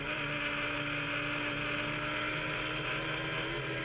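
Kawasaki ZX-10R inline-four motorcycle engine in an MK Indy kit car, pulling hard at high, steady revs with its pitch creeping slowly upward as the car builds speed, heard from the open-topped cockpit.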